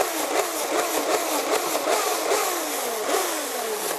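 Nerf Zombie Strike RevReaper toy blaster worked rapidly by its sliding handle, firing darts in quick succession. Its geared friction mechanism gives a train of falling whines, a few each second, with sharp clicks from the handle and darts.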